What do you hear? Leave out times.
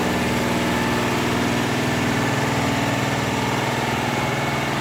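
Richpeace twelve-head flat embroidery machine running at a steady pace, its needle heads stitching in unison: a continuous, even mechanical hum and clatter. The machine is in a test run before shipment.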